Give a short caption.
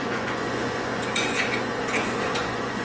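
Light clicks and taps of tile calendar blocks being lifted out of their stand and set back in, coming in a few small clusters.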